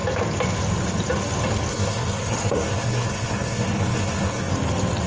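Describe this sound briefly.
Onions and garlic sizzling in hot oil in an aluminium pot while a spatula stirs them, knocking and scraping against the pot's metal sides at irregular moments.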